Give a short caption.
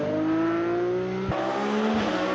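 Rally car engine under hard acceleration.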